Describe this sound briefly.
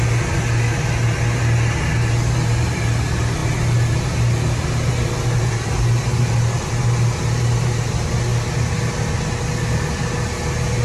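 A fishing boat's engine running steadily at cruising speed: a constant low drone, with a rush of wind and water from the hull.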